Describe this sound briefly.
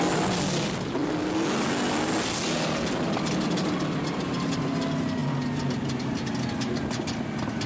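Twin-turbo LS V8 of a sand buggy, heard from inside the cab, running hard under load.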